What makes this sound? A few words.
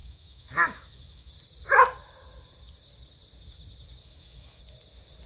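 dog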